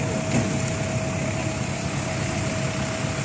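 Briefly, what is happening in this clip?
A motor vehicle engine running steadily, with a constant thin whine over a low hum.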